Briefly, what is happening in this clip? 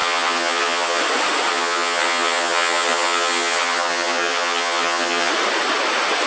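Steady rush of flowing stream water, an even hiss with no breaks.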